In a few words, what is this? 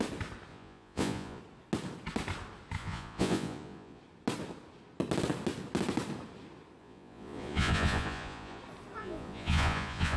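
fireworks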